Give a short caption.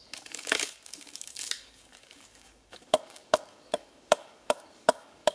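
Axe work on a log.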